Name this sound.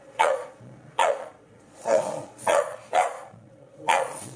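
dog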